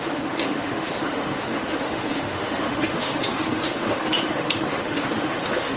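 Fingers mixing and mashing rice with boiled egg on a plate, giving faint, irregular small clicks and soft squishes over a low steady hum.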